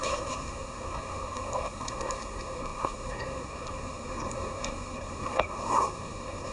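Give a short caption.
Scattered light clicks and knocks of a climber's hands and gear against rock.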